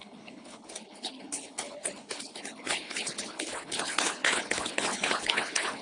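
Scattered hand clapping from a small group, irregular and sparse at first, then thicker and louder from about three seconds in.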